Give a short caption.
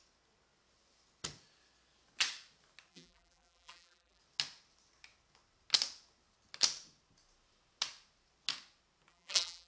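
Tegu magnetic wooden blocks, hardwood with embedded magnets, clacking together as they are handled and placed.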